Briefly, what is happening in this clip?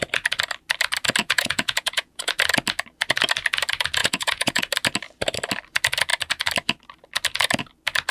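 Fast two-handed typing on a mechanical keyboard with Kailh Arctic Fox clicky switches, SA-profile doubleshot ABS keycaps, an FR4 plate and an aluminium case: a dense, uneven stream of sharp clicky keystrokes.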